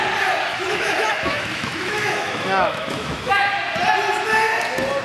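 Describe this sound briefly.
Basketball dribbled on a hardwood gym floor under continuous spectator chatter and shouting.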